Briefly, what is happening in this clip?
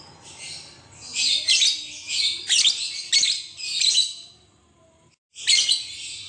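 Fischer's lovebird giving its long 'ngekek' chatter.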